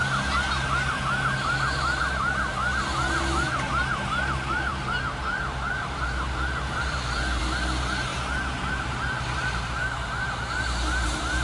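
Emergency siren in a fast yelp, its pitch rising and falling about three times a second, over the steady low rumble of passing military trucks' engines.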